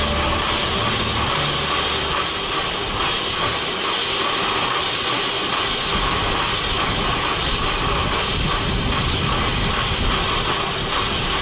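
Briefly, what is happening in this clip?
Small one-foot gauge live-steam locomotive standing in steam, hissing steadily.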